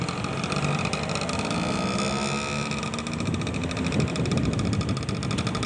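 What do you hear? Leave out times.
Motorcycle engine running while riding, its pitch rising and falling with the throttle over steady road noise.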